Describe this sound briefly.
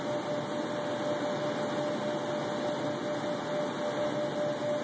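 Steady in-cabin noise of an Embraer Phenom 100 light jet in flight: the rush of airflow and its rear-mounted turbofan engines, with a steady whine over it.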